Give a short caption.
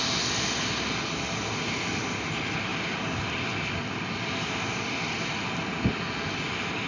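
Bell 206B JetRanger running on the ground with its main rotor turning: the Allison 250 turboshaft gives a steady high whine over the rotor's rushing noise.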